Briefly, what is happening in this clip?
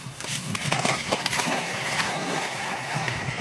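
A dog rushing through long grass.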